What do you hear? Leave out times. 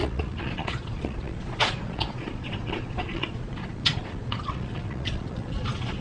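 Biting and chewing crispy breaded fried chicken, with many sharp crunches of the coating.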